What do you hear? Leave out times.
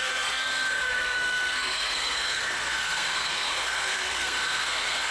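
Handheld electric rotary polisher running steadily with a high motor whine as its buffing pad works the paint of a pickup's body panel. The whine wavers slightly as the pad is pressed and moved.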